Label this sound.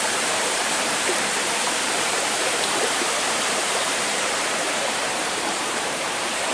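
stream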